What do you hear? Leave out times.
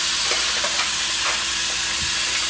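Sparse faint clicks of a Fisher-Price Geotrax toy train and its plastic track being handled, over a steady low hiss and a faint steady hum.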